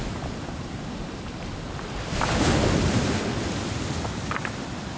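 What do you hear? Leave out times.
Small waves breaking and washing up over a pebble shingle beach, with wind buffeting the microphone.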